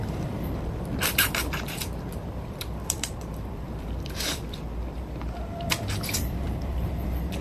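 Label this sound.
crab eating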